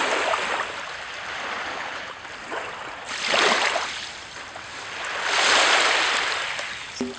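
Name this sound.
ocean waves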